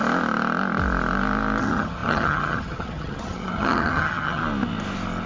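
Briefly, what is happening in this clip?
Off-road dirt bike engine running and revving, its pitch rising and falling a couple of times over a steady drone.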